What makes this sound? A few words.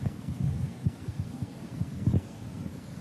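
microphone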